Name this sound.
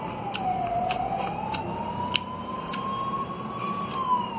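siren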